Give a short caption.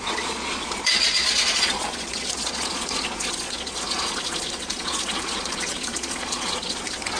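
Kitchen faucet running water into the sink.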